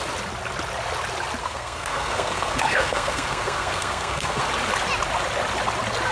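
Shallow river rushing over gravel and stones, with a couple of sharper splashes as a child slaps and throws the water.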